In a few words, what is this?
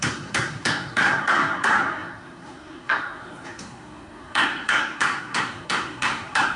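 hammer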